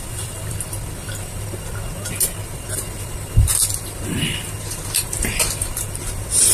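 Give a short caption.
Pani puri being eaten at a table: scattered light clinks and taps of steel bowls and drinking glasses, with soft crunching and squishing of the filled puri shells.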